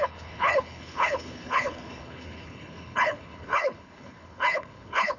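Dog barking from inside a closed parked car: short, high barks about two a second, four in a row, a pause of about a second and a half, then four more.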